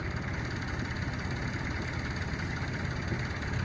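Compact tractor's engine running steadily as it works the front-end loader and backs away, a little louder near the end.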